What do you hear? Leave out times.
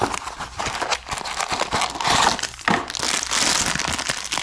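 Thin clear plastic packaging bag crinkling and crackling steadily as it is handled and pulled open.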